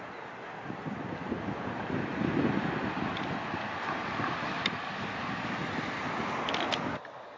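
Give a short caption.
Wind buffeting the microphone.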